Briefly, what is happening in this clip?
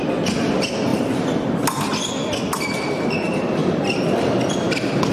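Fencers' footwork squeaking and tapping on the piste.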